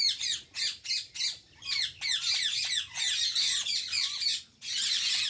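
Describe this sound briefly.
Indian ringneck parakeets squawking and chattering in rapid, shrill, high calls.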